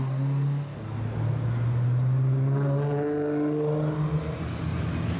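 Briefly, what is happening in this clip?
Rally cars accelerating hard past, one after another, with engine revs climbing and dropping through gear changes and brief tyre squeal.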